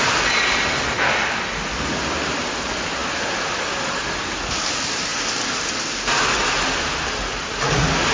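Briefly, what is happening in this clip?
Steady heavy rain with several swells of thunder.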